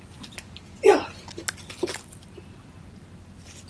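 Protective packaging wrap being pulled and worked off a laptop by hand: sporadic rustles and crackles, loudest about a second in.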